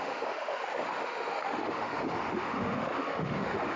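Steady outdoor hiss of wind and traffic on rain-wet roads, with faint scattered ticks.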